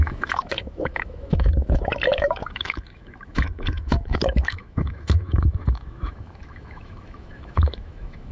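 River water splashing and sloshing in irregular bursts, with sharp knocks and low thumps close to the microphone, loudest about five seconds in.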